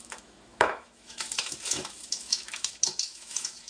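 A wooden spatula stirring thick batter with chocolate chips in a stainless steel mixing bowl: irregular scraping strokes against the bowl. One sharp knock about a second in is the loudest sound.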